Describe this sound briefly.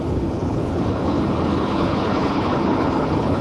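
Heavy diesel earthmoving machinery running steadily with a deep rumble.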